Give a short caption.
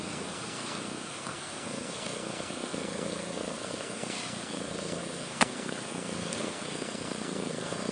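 Close-up purring of a domestic cat being stroked, steady and swelling and easing in a slow rhythm, with faint brushing of the hand over its fur.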